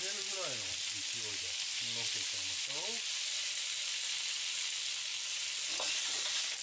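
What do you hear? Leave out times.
Bok choy and bean sprouts sizzling in hot oil in an iron wok, a steady loud hiss, stir-fried with a metal ladle that clicks against the wok now and then.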